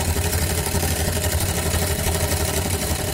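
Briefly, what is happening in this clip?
Homemade solenoid engine running on a 12-volt battery: the solenoid snapping its plunger back and forth and the coat-hanger crank rattling, a very loud, fast, even rattle over a steady low hum.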